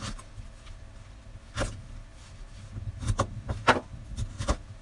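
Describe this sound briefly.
Kitchen knife cutting broccoli florets on a wooden cutting board.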